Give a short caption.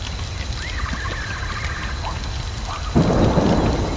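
Thunderstorm ambience: steady rain over a low rumble.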